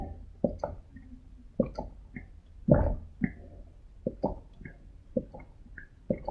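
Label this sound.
drinking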